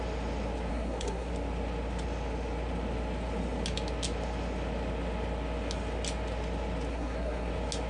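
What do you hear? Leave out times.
Socket ratchet clicking in short runs and metal tool taps as bolts at a dirt bike's wheel hub are snugged down. A steady low hum runs underneath.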